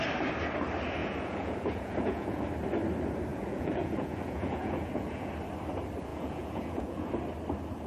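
Freight train of boxcars rolling slowly through a rail yard: a steady rumble of wheels on rails with irregular clacks and clicks over the rail joints.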